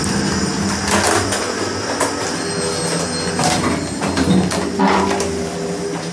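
A few soft knocks and clicks, irregularly spaced, over a faint steady hum in a quiet room; the loudest comes about five seconds in.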